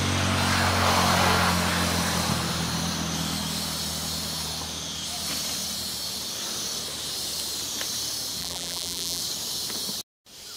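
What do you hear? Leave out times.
Steady high-pitched hiss of insects with a faint, even pulsing.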